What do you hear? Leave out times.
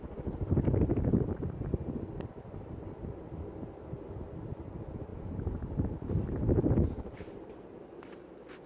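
Casablanca Zephyr ceiling fan running steadily.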